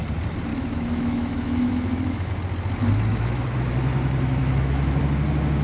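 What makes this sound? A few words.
diesel engine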